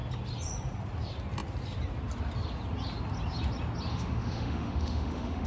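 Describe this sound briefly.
Birds chirping: many short, high, downward-sliding chirps repeating on and off, over a steady low rumble.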